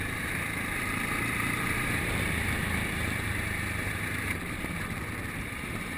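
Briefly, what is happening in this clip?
Yamaha Ténéré adventure motorcycle riding along, its engine running steadily at road speed, with wind and road noise on the onboard microphone.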